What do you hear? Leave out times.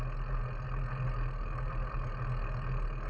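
Wind buffeting the microphone of a handlebar-mounted action camera on a mountain bike moving along a paved road, a steady, loud low rumble mixed with tyre noise.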